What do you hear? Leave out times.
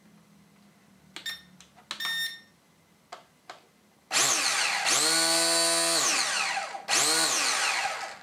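Syma X8C quadcopter's electric motors and propellers, with the drone held in hand, whirring up in short bursts as the throttle is worked. A few faint short buzzes come first.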